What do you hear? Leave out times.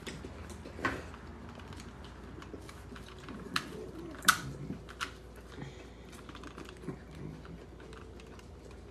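A plastic Rubik's cube being twisted by hand: irregular clicking and clacking as its layers turn.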